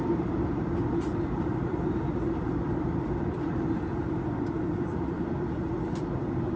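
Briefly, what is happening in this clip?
Steady cabin drone of a Boeing 737-800 in flight on descent: the CFM56-7B engines and rushing airflow, with a constant low hum.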